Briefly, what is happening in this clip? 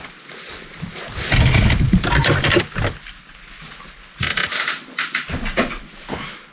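An old mountain hut's door being opened and someone stepping inside.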